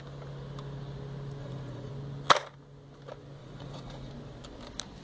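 Nerf Disruptor spring-powered dart blaster firing once: a single sharp snap about two seconds in, with a faint steady low hum underneath that fades out near the end.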